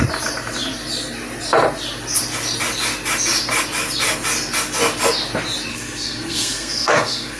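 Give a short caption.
A stainless-steel cup pressed through rolled dough onto a wooden board to cut out rounds: three dull knocks as it meets the board, the last the loudest, with soft rubbing and scraping of the cup twisting in the dough between them.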